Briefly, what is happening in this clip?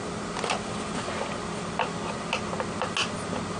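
Scattered sharp clicks and light taps of a small screwdriver in the screws of a Kodak EasyShare Series 3 camera dock's plastic housing, with the plastic case knocking in the hands as the dock is reassembled.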